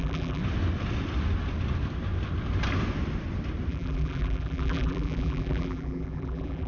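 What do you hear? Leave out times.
Large sliding hangar doors rolling shut along their tracks: a steady low rumble, broken by several sharp metallic clanks.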